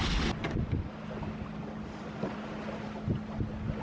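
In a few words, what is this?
wind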